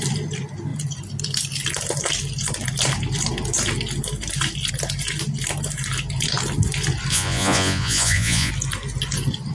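A soft, fluffy foam squishy squeezed and kneaded in the hands, making a dense, wet squelching with many small crackles throughout.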